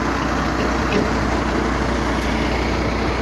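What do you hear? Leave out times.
A recovery truck's diesel engine idling steadily close by.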